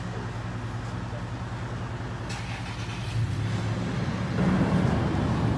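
A vehicle engine running steadily with a low hum, getting louder about three-quarters of the way through.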